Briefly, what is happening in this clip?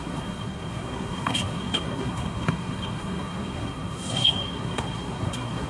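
Tennis ball being struck and bouncing on a hard court: scattered sharp pops at irregular intervals over steady background noise.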